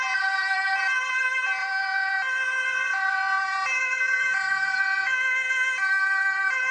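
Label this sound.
police siren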